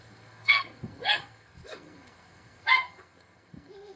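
A young puppy barking at a rooster: three loud, high, sharp barks, with a couple of fainter yips between them.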